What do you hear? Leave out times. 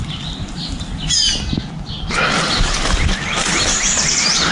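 Wild birds chirping and singing in woodland.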